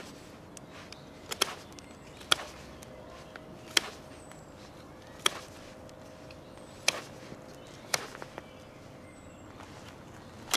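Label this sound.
knife whittling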